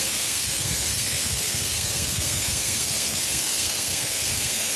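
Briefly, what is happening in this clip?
Waterfall rushing in a steady, even hiss of falling water.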